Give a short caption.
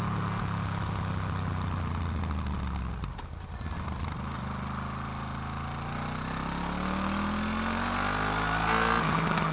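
A 2008 Honda VFR800's V4 engine heard through its stock exhaust from a microphone close to the silencer, revving up and down as the bike accelerates and slows through the gears.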